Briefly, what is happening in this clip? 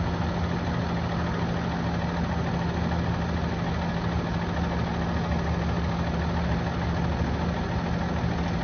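2009 Peterbilt 335 dump truck's diesel engine idling steadily.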